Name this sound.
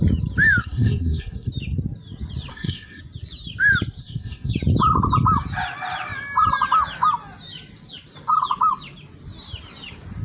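zebra dove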